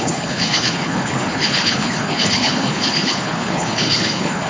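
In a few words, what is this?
insects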